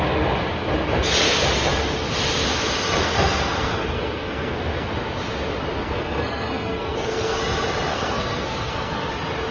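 Electric trains running through an underground station: the Hankyu 1000 series pulling out, then a Sanyo 3000 series train pulling in on the near track. Under a steady rumble of wheels there are stretches of high hiss and wheel squeal about a second in and again around five to seven seconds. A steady motor tone comes in near the end.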